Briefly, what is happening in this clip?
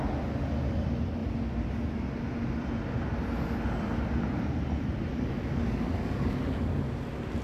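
Heavy road traffic with London double-decker buses running close by.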